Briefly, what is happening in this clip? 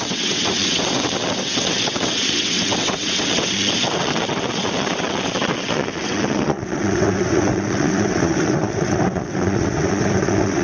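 Brooklyn VI party boat's engines running at speed, a steady hum over the rushing of its churning wake, with wind buffeting the microphone.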